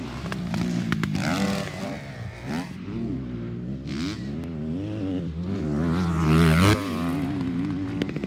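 Motocross dirt bike engine revving hard, its pitch climbing and dropping again and again as the rider opens and shuts the throttle and shifts gears. The loudest rev comes about six and a half seconds in.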